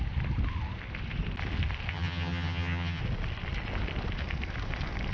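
Bicycle tyres crunching over a loose gravel trail, a steady dense crackle, under a loud low rumble of wind buffeting the camera microphone while riding.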